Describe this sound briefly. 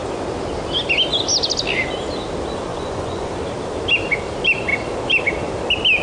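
Small birds chirping over a steady background hiss.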